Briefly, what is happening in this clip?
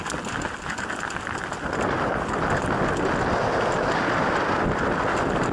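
Mountain bike rolling over loose gravel singletrack: tyres crunching on stones, with sharp clicks and rattles from the bike and camera mount.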